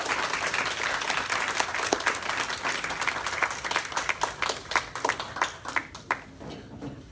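A small group of people applauding, the clapping thinning out and dying away over the last couple of seconds.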